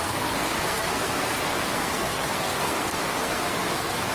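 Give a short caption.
Steady heavy rain falling in an even hiss.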